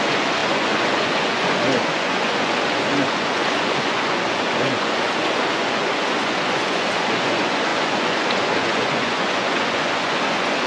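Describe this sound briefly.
Shallow mountain creek rushing over rocks and riffles, a steady, even rush of water.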